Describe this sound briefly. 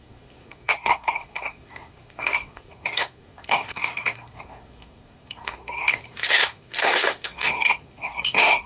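Small hard plastic items being handled: makeup brushes and utensils knocking and clinking against a clear plastic tumbler, many separate clicks with short ringing tones.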